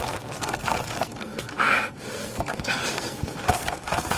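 A person's short, sharp breaths or gasps, two of them about two and three seconds in, over a steady crackling hiss.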